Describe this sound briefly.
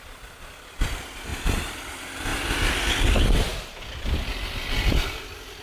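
Road traffic going by.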